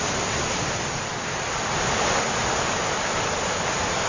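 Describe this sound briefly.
Waterfall and the rocky stream below it rushing steadily: an even, unbroken noise of falling and tumbling water.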